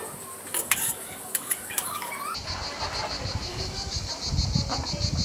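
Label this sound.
cicadas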